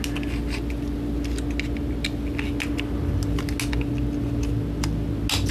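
Scattered small clicks and taps of a clone fidget cube's plastic parts and a metal pick being handled as the cube is taken apart. The loudest is a sharp click about five and a half seconds in.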